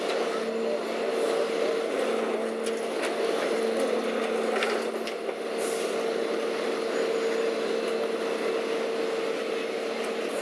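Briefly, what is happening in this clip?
Leach 2R-II rear-loader garbage truck running steadily with its hydraulics working as a steel half-yard container is lifted on a chain and tipped into the hopper.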